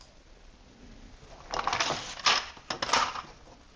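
Clicks and taps at a computer: a brief rustle, then a few sharp clicks in the second half, the two loudest about two-thirds of a second apart.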